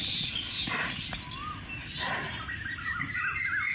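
A small bird chirping a quick, repeated zigzag warble through the second half, after a few short bursts of noise in the first half.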